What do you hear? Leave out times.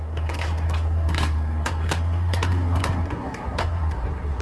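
Zip ties being pulled tight by hand around a conduit trellis rail and netting.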